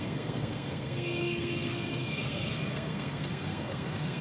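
Steady low rumble of street traffic and engines. A brief high-pitched tone sounds about a second in, and light clicks come near the end.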